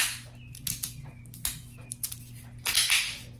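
Magnetic fidget slider with strong magnets, its bead-blasted plates snapping shut with sharp clacks, about five in all, the loudest near the start and end followed by a short scraping tail.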